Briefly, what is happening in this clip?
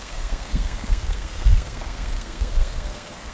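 Soya chunks in tomato sauce sizzling in a pot on a three-stone fire: a steady rain-like hiss, with a few dull low bumps.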